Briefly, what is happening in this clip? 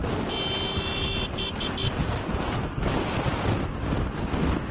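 Wind buffeting the phone's microphone while riding along a road, with a steady rush of moving-vehicle noise.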